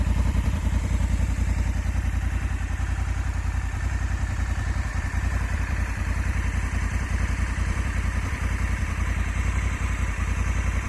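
Honda CRF1100L Africa Twin DCT's parallel-twin engine idling steadily, with an even low throb.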